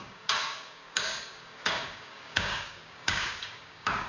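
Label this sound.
hammer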